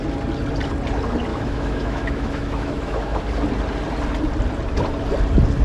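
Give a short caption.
Small canal boat's motor running at a steady hum.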